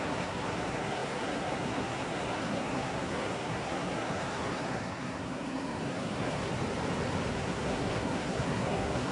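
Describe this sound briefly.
Rushing water of a rocky mountain stream cascading over stones and granite slabs, a steady dense white-water noise.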